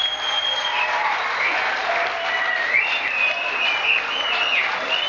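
Audience applauding, with a high held tone over it that shifts up and down in pitch several times.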